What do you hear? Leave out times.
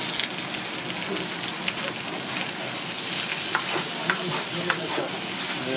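Vegetables and hagfish pieces sizzling in hot oil in a nonstick wok while being stir-fried with a silicone spoon, with small taps and scrapes of the spoon against the pan.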